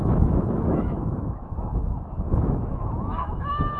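Low rumble of wind on the microphone over an open sports field, with calls carrying across it. About three seconds in comes a high, held call with several overtones.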